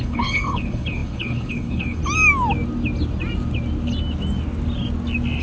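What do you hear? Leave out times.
Two faint kitten meows.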